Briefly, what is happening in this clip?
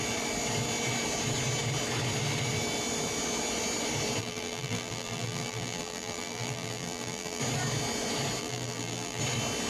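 VAX 4000-100A minicomputer running under power: a steady whir from its cooling fans and drives, with a constant high whine and a hum beneath. A low rumble comes and goes irregularly as the machine works through its OpenVMS startup.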